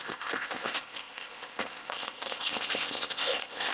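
A cardboard box handled and opened by hand: an irregular run of scraping, rustling and light taps of paperboard.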